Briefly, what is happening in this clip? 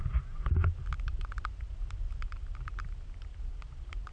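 Camera handling noise over a low rumble.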